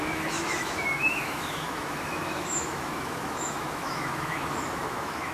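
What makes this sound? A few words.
songbirds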